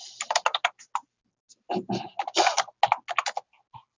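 Computer keyboard typing: quick runs of keystrokes in two bursts, the second starting about two seconds in.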